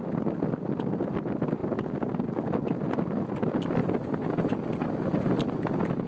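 Wind rushing over the microphone in the open bed of a moving pickup truck, a loud steady roar of air with the truck's road noise beneath it and scattered faint ticks throughout.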